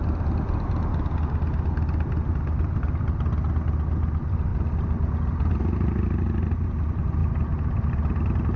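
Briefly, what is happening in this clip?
Honda Rebel 1100 DCT's 1084 cc parallel-twin engine running steadily while the motorcycle is ridden, heard through a helmet or bike-mounted mic.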